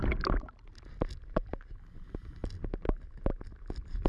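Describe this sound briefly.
A scuba diver's regulator venting exhaled air as bubbles.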